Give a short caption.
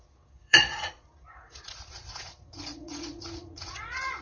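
Crisp fried rosette buñuelo being pressed and turned by hand in sugar in a ceramic bowl.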